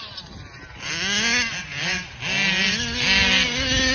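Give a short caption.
Gas two-stroke engines of large-scale RC cars revving up and down over and over as they are driven, the pitch rising and falling with each burst of throttle.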